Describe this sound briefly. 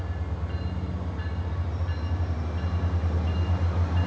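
SunRail bilevel commuter train rolling past the platform.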